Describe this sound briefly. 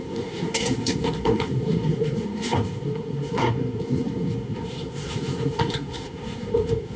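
Scattered clicks and knocks of a wooden window sash and its hardware being handled and adjusted.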